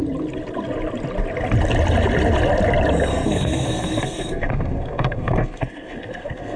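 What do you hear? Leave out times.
Scuba diver's regulator breathing, heard underwater through the camera housing: bursts of exhaled bubbles gurgling and rumbling.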